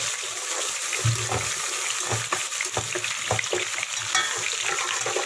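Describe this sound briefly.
Sauce frying and sizzling in a metal pot as fish sauce is poured in, with a spatula stirring and scraping the pot in short clicks.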